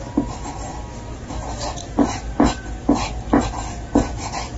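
Pencil writing on a slip of paper: faint scratching strokes, sparse at first, then a run of sharper strokes about two a second in the second half.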